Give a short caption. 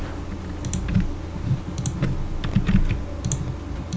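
Scattered, irregular soft clicks of a computer mouse and keyboard keys being pressed while editing on a computer, over a low steady hum.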